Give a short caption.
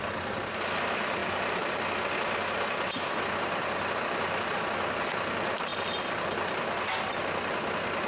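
Fire trucks' diesel engines idling steadily, heard in several short takes that change in level.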